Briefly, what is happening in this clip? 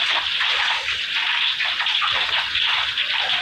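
Steady, soft patter of rain.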